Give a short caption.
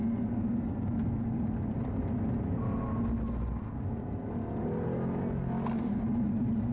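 The 2014 Jaguar XKR's supercharged 5.0-litre V8 heard from inside the cabin, driven hard on track: a steady loud drone.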